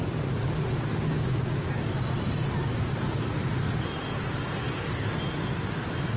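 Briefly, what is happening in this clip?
Dense city-street motorbike and scooter traffic: a steady hum of many small engines.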